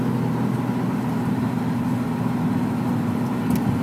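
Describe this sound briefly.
A car driving at steady speed, heard from inside the cabin: a constant low drone of engine and tyre noise.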